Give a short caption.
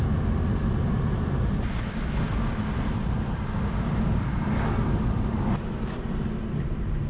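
Inside the cabin of a moving 2006 Mazda 5: steady low road and engine noise.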